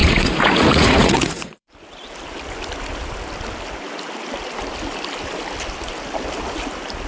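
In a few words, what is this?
river water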